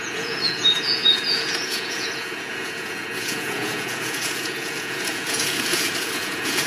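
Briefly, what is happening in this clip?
Rustling and scraping as gloved hands dig through the ash and debris inside a steel oil-drum pit-fire kiln and lift out a fired pot, with small birds chirping faintly now and then.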